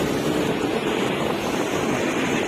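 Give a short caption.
Steady road and traffic noise heard from a moving vehicle in dense city traffic: engines and tyres running continuously.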